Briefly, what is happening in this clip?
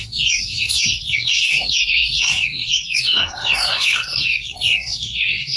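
Birds chirping steadily.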